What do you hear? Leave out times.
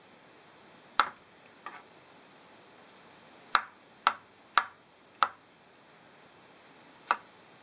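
Kitchen knife slicing mushrooms on a wooden cutting board: sharp knocks of the blade striking the board, about sixteen in short irregular runs of two to four cuts.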